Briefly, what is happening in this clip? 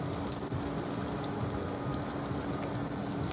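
A slab of pressed rice deep-frying in a pot of hot oil: steady dense sizzling and bubbling with small scattered pops, over a faint steady hum.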